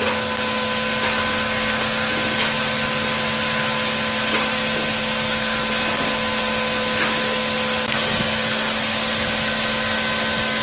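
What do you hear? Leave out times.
Steady electrical hum with an even hiss underneath, unchanging throughout.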